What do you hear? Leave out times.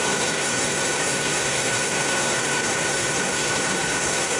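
Dumore tool post grinder running on a lathe, its stone grinding a turning steel shaft to clean it up.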